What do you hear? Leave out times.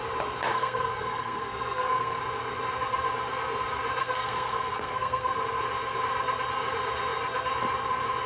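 Electric stand mixer's motor running steadily, turning a dough hook through stiff bread dough as flour is added, with a steady whine.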